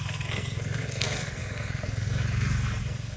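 Footsteps in sandals crunching over dry leaves and twigs on a dirt bank, over a steady low rumble that swells about two and a half seconds in.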